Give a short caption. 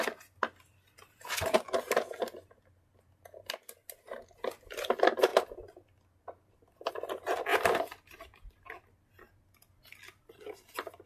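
Hands handling a plastic toy car and stuffed toys.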